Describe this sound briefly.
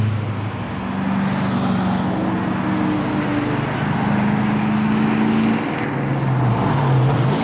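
HSV VX Clubsport's 5.7-litre LS1 V8 driving past under acceleration. Its pitch climbs and falls repeatedly as it revs through the gears, over a series of drive-bys.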